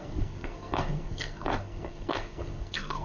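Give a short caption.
Close-up mouth chewing of a mouthful of dry white sesame seeds.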